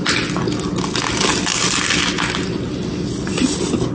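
Close-up crunching and crackling of bites into a chicken Caesar salad sandwich on crisp toasted bread, a run of short crackles that are thickest in the middle.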